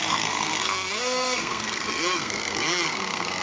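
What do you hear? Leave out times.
Radio-controlled racing boat running at speed on the water, a steady whine.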